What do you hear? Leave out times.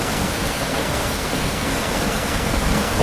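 Steady rain falling and pattering on hard surfaces, an even hiss.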